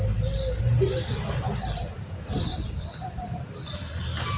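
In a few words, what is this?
bird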